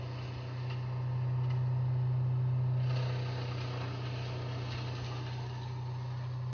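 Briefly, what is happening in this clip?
A large engine running steadily at idle.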